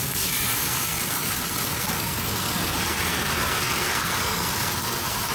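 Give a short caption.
Stinky tofu deep-frying in hot oil at a street stall.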